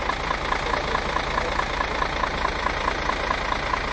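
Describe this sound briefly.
Bus engine idling steadily with an even, pulsing beat.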